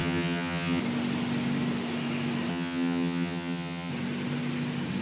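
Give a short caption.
A steady mechanical hum with one constant low tone and a light hiss, even in level throughout.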